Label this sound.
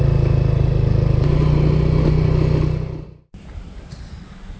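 motorcycle engine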